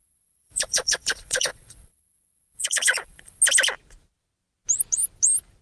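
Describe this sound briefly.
Squirrel monkey calls: clusters of short, high-pitched chirps and squeaks with silent gaps between them.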